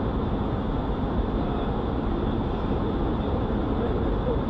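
Steady rushing noise on the flight deck of an Airbus A300-600 in descent, with a faint high steady tone under it.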